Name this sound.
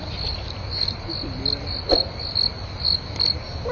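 insect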